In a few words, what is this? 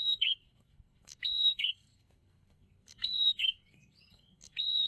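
tailorbird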